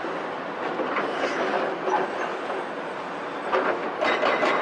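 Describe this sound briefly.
CAT 374F excavator's C15 ACERT diesel and hydraulics running steadily while its demolition grapple works concrete and timber rubble. Scattered sharp clanks and crunches of debris and steel are heard.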